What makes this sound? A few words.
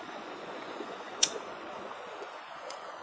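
stream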